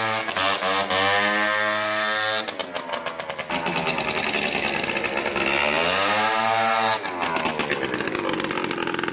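Small motorcycle engine running with no exhaust fitted, revving up and down twice as the bike is ridden: the pitch climbs at the start, holds, drops about two and a half seconds in, climbs again around five and a half seconds in, then falls back to lower running near the end.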